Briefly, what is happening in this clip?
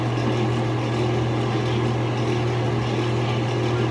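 Steady low mechanical hum of a running fan, with a faint even hiss over it.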